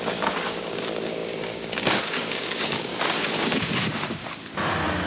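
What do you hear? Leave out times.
Chainsaw running steadily under load as it cuts through the trunk of a standing hardwood tree.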